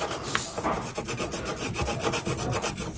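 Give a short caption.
Brown wax crayon rubbing on paper in quick, light back-and-forth coloring strokes, faint and scratchy.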